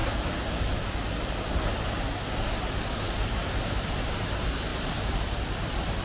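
Steady wash of sea surf, with a low wind rumble on the microphone.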